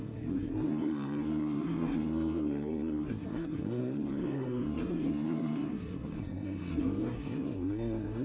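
Motocross bike engine at race pace, the revs rising and falling several times as the throttle is opened and closed, heard close up from the rider's helmet camera.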